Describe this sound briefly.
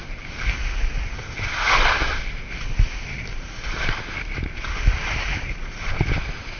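Skis hissing and scraping through soft, slushy spring snow on a descent.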